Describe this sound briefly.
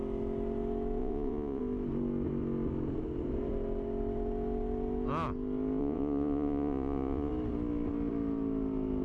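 Aprilia RSV4 Factory's V4 engine running at a steady cruise with a constant note, with wind noise underneath.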